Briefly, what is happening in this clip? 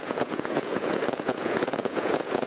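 Many fireworks going off at once: overlapping bangs and crackling bursts run together into an unbroken barrage.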